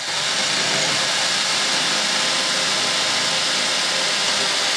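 Cordless drill running at steady full speed with a long thin bit, drilling through the bomb-bay structure, stopping near the end.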